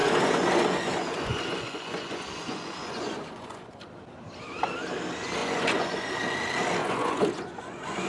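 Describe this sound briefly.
Tamiya Ford Escort RS 1/10-scale electric radio-controlled car driving on asphalt.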